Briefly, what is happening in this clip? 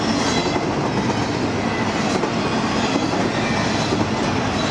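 BNSF freight train rolling past at track level: a steady rumble of steel wheels on rail, with scattered clicks as the cars go by.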